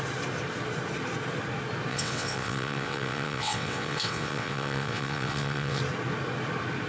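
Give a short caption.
Metal carburetor parts being handled on a workbench: scattered light clinks and taps of the carburetor body, float bowl and small screws being picked up and set down, over a steady low hum.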